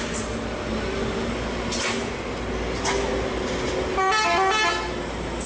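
Heavy diesel dump trucks running with a steady low drone as they pull, with a few short hisses. About four seconds in, a vehicle horn sounds briefly, several tones at once, for under a second.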